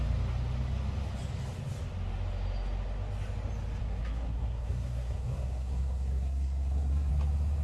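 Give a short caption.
Truck's diesel engine heard from inside the cab, pulling away and accelerating through the gears.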